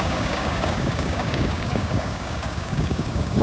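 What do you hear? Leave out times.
Hyundai dump truck's diesel engine running as the hydraulic hoist tips the bed and the load of soil slides out, with wind on the microphone.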